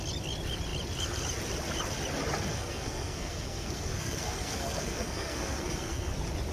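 Steady wind rumbling on the microphone over the wash of the sea against the breakwater rocks.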